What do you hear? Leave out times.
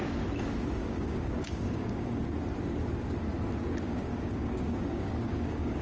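Steady low restaurant background noise, with a few light clicks of ceramic and chopsticks as a raw egg is tipped from a small cup into a porcelain bowl and stirred.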